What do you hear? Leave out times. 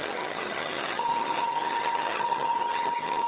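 A pack of radio-controlled racing buggies racing.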